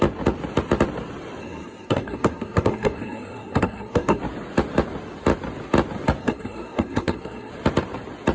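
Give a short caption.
Fireworks going off in a rapid barrage.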